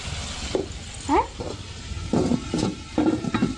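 Tomatoes sizzling in oil in a metal kadhai, broken by several metal clinks and a short scrape as a domed metal lid is set over the pan.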